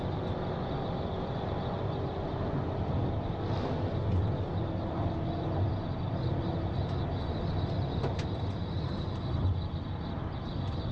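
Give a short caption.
Steady engine, tyre and wind noise inside a police cruiser running at over 100 mph, keeping an even level throughout.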